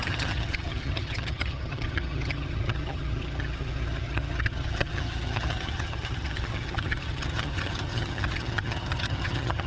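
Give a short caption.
A leisure kart running on a wet track: heavy wind rumble and constant crackle on the microphone, with the kart engine's faint drone rising and falling in pitch.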